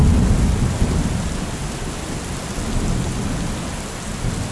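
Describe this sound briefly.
Thunderstorm: steady rain hiss.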